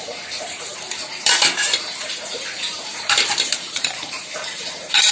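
Stainless steel bowls and dishes clinking and clattering against each other as they are handled and set down: a sharp clink a little under one and a half seconds in, a rattling run of clinks around the middle, and the loudest clatter near the end.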